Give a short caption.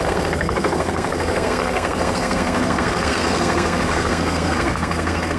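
Helicopter flying low over a cherry orchard, its rotor chopping steadily.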